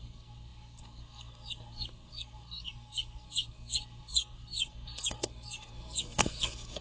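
Newly hatched chicken chicks peeping: a run of short, high, falling peeps, about three a second, starting a second in. A single knock comes near the end.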